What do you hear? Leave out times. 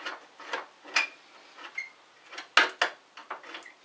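A screwdriver working the screws out of a motorcycle's chrome rear-fender trim: a long, irregular run of small metallic clicks and clinks, with a few louder knocks.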